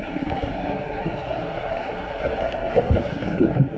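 Muffled underwater sound from a camera held under the water while people swim: a steady murky rushing with bubbling, and a few low knocks in the last second.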